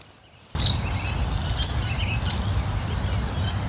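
Wild birds chirping and twittering over a steady low background rumble, starting suddenly about a second in after a moment of dead silence.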